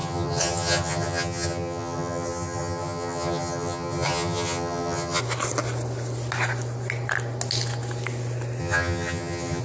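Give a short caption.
Hands handling plastic Play-Doh lids, a mold and paper.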